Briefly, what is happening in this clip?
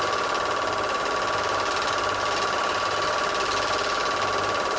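Super 8 film projector running.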